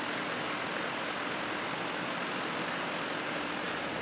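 Steady rushing background noise, like air moving, with no distinct knocks, clicks or tool sounds.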